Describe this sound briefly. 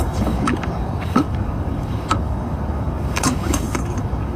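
Five sharp clicks or knocks, irregularly spaced.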